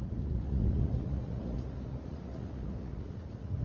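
Thunder: a loud crack right at the start rolls on as a deep rumble, swells again about a second in, slowly dies away and swells once more near the end, over steady rain.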